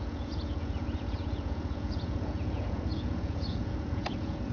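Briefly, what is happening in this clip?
Small birds chirping in short, scattered high calls over a steady low rumble.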